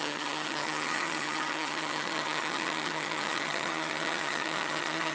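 Electric countertop blender switched on just after the start, its motor then running steadily as it blends a runny mix of coconut milk and pineapple chunks.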